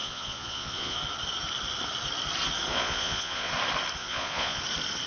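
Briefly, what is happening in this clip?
Hose-end sprayer jetting a water-and-insecticide mix onto house siding: a steady hiss of spray.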